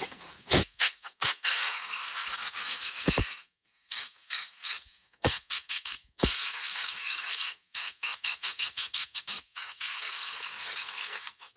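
Compressed-air blowgun blowing dirt off the top of an engine around the spark plug wires before the plugs come out, in a run of hissing blasts: several long ones of a second or two broken up by quick short puffs, stopping shortly before the end.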